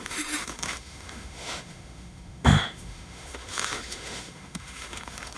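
Hands pulling tangled hair and lint off a vacuum cleaner's brush roll: scattered short rustles and scrapes against the plastic, the loudest about two and a half seconds in.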